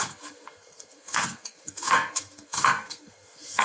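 Kitchen knife slicing fresh red chillies on a wooden cutting board: about five separate cuts, each a sharp knock of the blade against the board, at an uneven pace.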